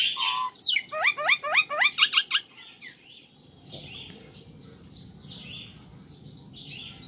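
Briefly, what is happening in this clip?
Female common myna calling: a varied string of chirps, whistles and harsh notes.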